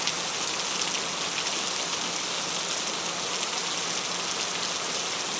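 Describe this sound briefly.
Steady rain falling, an even, unbroken wash of noise with fine scattered drop ticks, and a faint steady low tone underneath.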